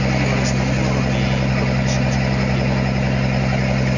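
Boat's engine running steadily under way, a constant low drone with a hiss of wind and water above it.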